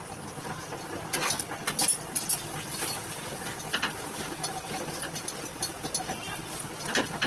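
Scattered light taps and scrapes of a metal spatula on a flat pan as a paratha is pressed and turned on a gas stove: a few quick clicks about a second in, and more near the end.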